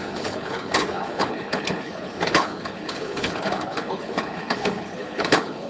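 Tabletop automatic banding machine cycling as it wraps a stack with 20 mm paper band: a run of sharp mechanical clicks and clacks from the band feed, tensioning and sealing, with the loudest clacks about half a second in, near the middle and near the end.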